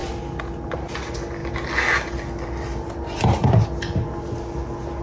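A cardboard cupcake box being handled: faint rustling and scraping, then two sharp knocks a little over three seconds in, over a steady low hum.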